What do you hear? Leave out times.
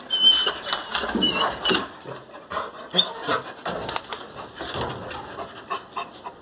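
Dogs panting, with scuffling and clicking sounds as they move about.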